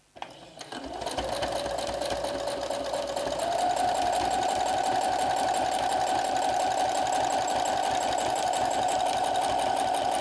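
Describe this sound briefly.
Domestic sewing machine running at speed for free-motion quilting, a steady motor whine over the rapid needle stitching.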